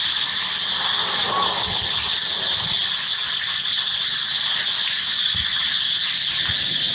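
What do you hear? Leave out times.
Steady high-pitched drone of an insect chorus, unbroken throughout, with a few faint small clicks and rustles beneath it.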